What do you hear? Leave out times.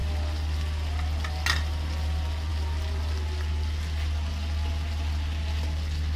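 Potato wedges sizzling steadily as they fry in oil in a pan, over a steady low hum.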